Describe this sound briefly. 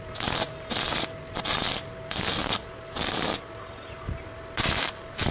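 Stick (arc) welding on steel: the arc crackles and spits in many short bursts, like tack welds.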